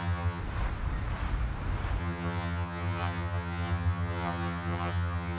Ascolto il tuo cuore, città. I listen to your heart, city. Chapter LXVIII - Walk in reopened Valentino park in the time of COVID19: soundwalk
"Walk in reopened Valentino park in the time of COVID19": soundwalk
Chapter LXVIII of Ascolto il tuo cuore, città. I listen to your heart, city
Wednesday May 6th 2020. San Salvario district Turin, to reopened Valentino park and back, fifty seven days (but thid day of Phase 2) of emergency disposition due to the epidemic of COVID19
Start at 4:39 p.m. end at 5:36 p.m. duration of recording 56’’40”
The entire path is associated with a synchronized GPS track recorded in the (kmz, kml, gpx) files downloadable here:
6 May 2020, 16:39